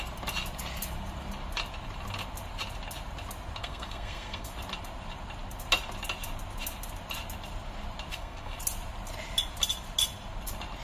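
Light clinks and taps of a small brass idol being handled and set down on a brass plate, scattered irregularly, the sharpest about five and a half seconds in, over a steady low rumble.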